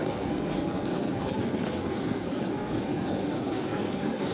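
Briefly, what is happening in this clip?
Steady rumbling running noise of a model railway freight train, picked up by a small camera riding on one of its moving wagons: wheels rolling on the track and the wagon's vibration.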